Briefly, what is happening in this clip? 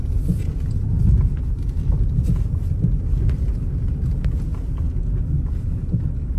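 Low steady rumble of a car driving on an unsealed gravel road, heard from inside the cabin, with scattered faint ticks.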